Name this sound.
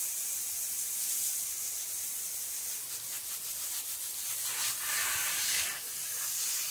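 hose spray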